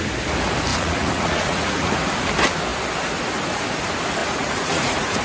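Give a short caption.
Steady rush of a mountain stream.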